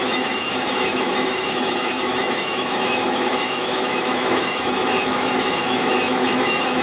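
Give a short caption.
Storm Vulcan 15A crankshaft grinder's wheel grinding down TIG weld build-up on a Willys 134 crankshaft's rear main seal surface.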